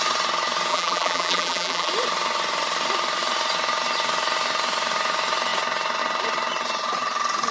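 Air compressor running steadily with a fast, even pulsing hum, under the high hiss of compressed air from a paint spray gun. The hiss thins out about five and a half seconds in.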